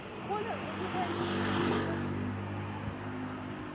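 A motor vehicle passes along the street, its engine hum and tyre noise swelling to a peak about two seconds in and then easing off.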